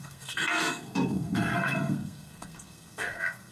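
A dog making a few short, faint sounds.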